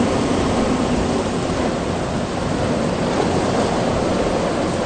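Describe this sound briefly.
Ocean surf breaking on a beach.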